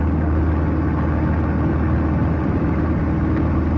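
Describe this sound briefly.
Diamond Katana light aircraft's single piston engine and propeller running steadily at takeoff power, heard inside the cockpit during the takeoff roll and liftoff.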